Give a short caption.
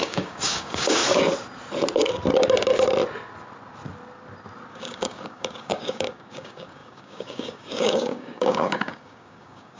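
A border collie puppy moving about on a hardwood floor, with irregular clicks, scrapes and knocks as it paws and noses at things.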